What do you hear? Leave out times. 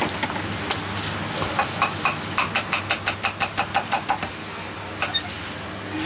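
Knife chopping fruit on a wooden chopping board.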